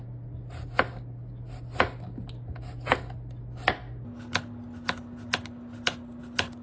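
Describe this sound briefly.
Chef's knife cutting a cucumber on a cutting board.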